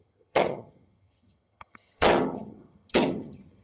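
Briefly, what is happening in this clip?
Hatchet chopping a raw lamb leg into pieces through the bone on a wooden chopping board.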